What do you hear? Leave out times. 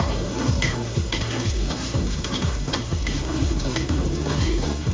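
Garlic, onion and ginger sizzling in hot oil in a stainless steel pot, with a spatula stirring and scraping the pot bottom in frequent sharp clicks.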